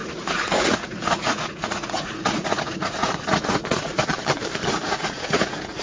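Stiff tent fabric rustling and crackling as the flap over the stove-jack opening is pulled back and rolled up by hand.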